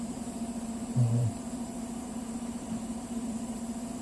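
Steady low electrical hum of room tone, with a brief low murmur from a man's voice about a second in.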